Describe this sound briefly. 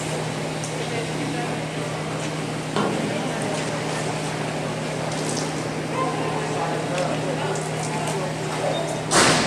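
Indoor pool hall ambience: a steady low hum under indistinct background voices and chatter.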